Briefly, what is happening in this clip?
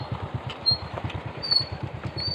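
Motorcycle engine running at low speed as the bike is ridden slowly, a fast even putter, with a few short high chirps over it.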